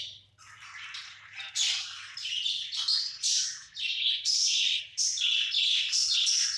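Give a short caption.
A flock of budgerigars chattering and chirping without pause, many high calls overlapping.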